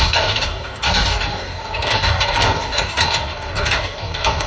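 McNeilus ZR automated side-loader garbage truck's arm lifting and tipping a blue recycling cart, with a run of clattering knocks over the truck's engine running.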